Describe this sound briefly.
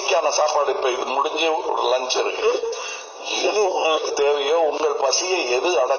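Only speech: a man talking continuously into a handheld microphone.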